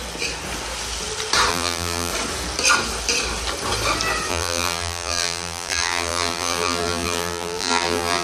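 Pork sizzling as it is stir-fried in a large metal pan, with a metal spoon scraping and knocking against the pan several times.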